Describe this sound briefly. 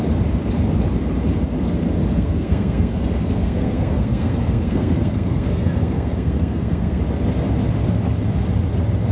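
Passenger train running at speed, heard from inside the carriage: a steady low rumble of wheels on the rails and running noise.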